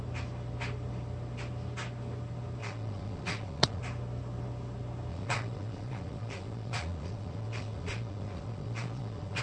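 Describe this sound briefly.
A spoon spreading thick icing onto a graham cracker: soft, irregular scrapes and light taps.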